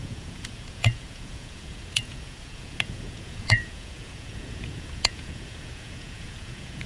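Scattered large raindrops striking the GoPro's waterproof housing: about six sharp ticks at irregular intervals, two of them much louder, over a faint low background of the storm.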